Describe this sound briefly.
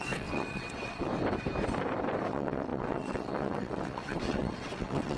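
Narrow-gauge K-36 steam locomotive #489 working past with its passenger coaches: a loud, steady mix of the engine's exhaust and the cars rolling on the rails.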